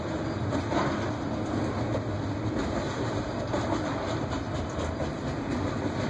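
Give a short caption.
Freight train of autorack cars rolling past at track level, wheels clacking over the rail joints over a steady rumble.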